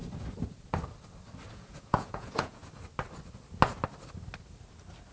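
Writing by hand during a lecture: a string of irregular sharp taps and scratches, the loudest about three and a half seconds in, over faint room tone.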